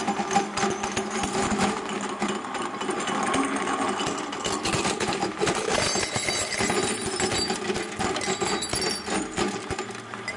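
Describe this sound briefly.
Twin-shaft shredder's interlocking steel cutters crushing a glass bottle: a continuous crackle and crunch of breaking glass over the steady running of the machine.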